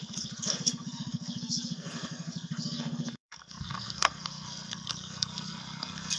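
A small engine running steadily, a low hum with a fast pulse, broken by a brief dropout about three seconds in, after which a steady low hum continues. Scattered clicks and faint high chirps sit over it.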